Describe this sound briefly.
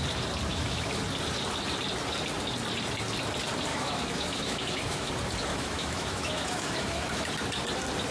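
Steady hiss of frying in a wok and rain.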